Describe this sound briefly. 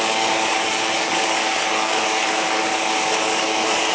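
Powered parachute's engine and pusher propeller running steadily at high power through the takeoff roll and climb, a buzzing engine note over a strong rush of propeller wind.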